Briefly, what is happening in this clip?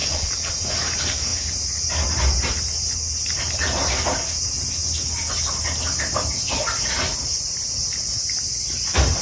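A cat eating from a plate: a run of small wet chewing and lapping clicks.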